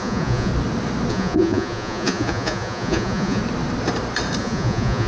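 Scattered clinks and knocks of steel hand tools, flat screwdrivers and vise grips, being handled on a metal bench, over a steady low hum; the loudest is a single knock with a short ring about one and a half seconds in.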